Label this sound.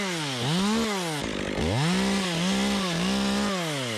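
chainsaw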